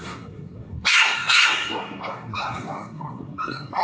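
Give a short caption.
Small spitz puppy barking.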